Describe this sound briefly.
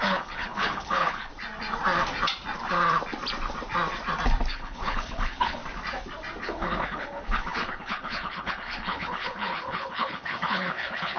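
A poultry flock, chickens among them, clucking and calling without pause.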